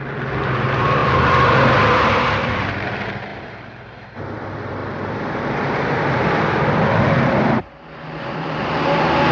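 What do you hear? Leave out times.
Car-chase sound of sedans speeding hard: engines running under heavy throttle and tyre noise.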